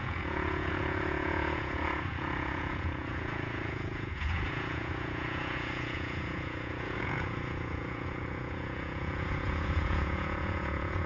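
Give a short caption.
Dirt bike engine running under throttle through sand.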